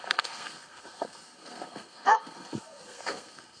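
A dog barks once, loudly, a little past two seconds in, with a fainter short sound about a second later, over scattered crunching and rustling of footsteps and handling in snow.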